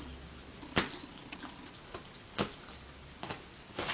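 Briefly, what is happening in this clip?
Jack Russell terrier chewing and gnawing a fuzzy squeaky toy: irregular soft clicks and snaps of teeth, with small wet mouthing sounds.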